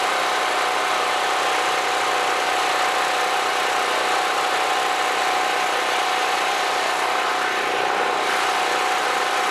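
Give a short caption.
Portable generator engine running steadily, a loud constant drone with a steady hum.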